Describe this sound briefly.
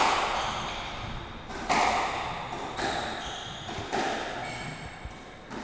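Squash rally.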